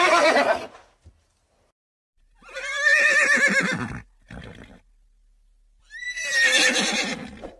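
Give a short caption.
Horse whinnying.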